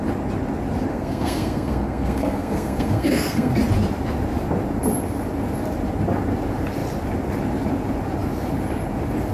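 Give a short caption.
A steady low rumble of background room noise, with a few soft knocks and clicks.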